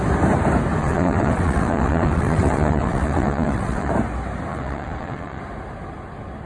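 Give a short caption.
Passenger train passing close by on the tracks below, with steady wheel-on-rail rumble.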